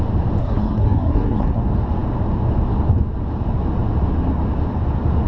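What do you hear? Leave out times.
Steady road noise inside a car cruising at motorway speed on a wet road: a low rumble and tyre hiss, with a faint engine drone that rises slowly in pitch now and then.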